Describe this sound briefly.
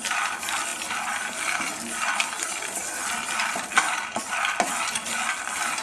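Peanuts being dry-roasted in a non-stick pan and stirred with a spatula: a steady rattling and scraping of the nuts against the pan, full of small clicks.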